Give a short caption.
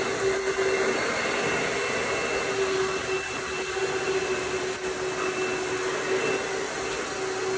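A motor-driven machine running steadily.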